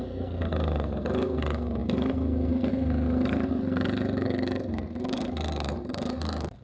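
Vintage British racing-style motorcycle engine running with a fast, even firing pulse as the bike is ridden slowly past, the revs rising and falling a little. The engine sound cuts off suddenly near the end.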